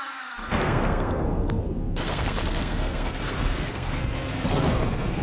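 An air-raid siren winding down in pitch, cut off in under a second by a sudden outbreak of battle sound: rapid gunfire and blasts that grow denser about one and a half seconds in.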